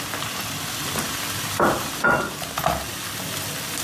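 Chopped onion sizzling in hot oil with browned beef cubes in a frying pan. About two seconds in there are three sharp knocks from the wooden spoon against the pan.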